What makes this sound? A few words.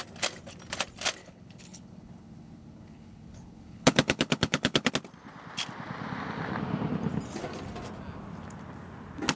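machine gun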